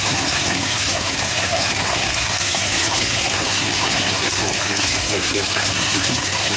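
Water trickling steadily over a low, even hum.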